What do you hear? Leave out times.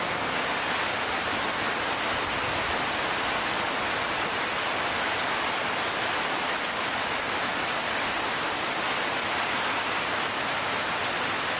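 Steady sizzling from a pan of chilli beef cooking in its thickened sauce.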